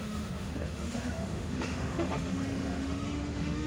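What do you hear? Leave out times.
City bus engine running under way, heard from inside the cabin, its pitch rising steadily as the bus picks up speed.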